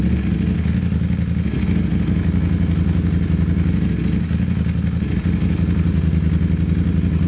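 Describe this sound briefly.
Ducati Streetfighter V4S's V4 engine running at low revs while cruising.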